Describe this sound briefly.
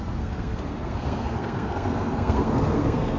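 Cars driving slowly along a cobblestone street, their tyres rumbling on the stones.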